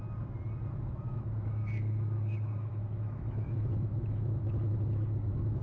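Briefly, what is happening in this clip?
Steady low rumble.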